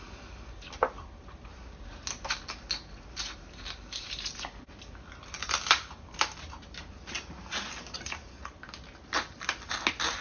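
Close-up mouth sounds of eating snow crab legs: wet sucking and slurping as the meat is drawn out of the shells, and chewing, in irregular short bursts, loudest about five and a half seconds in.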